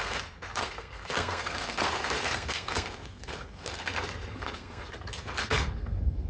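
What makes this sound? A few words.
paper wrapping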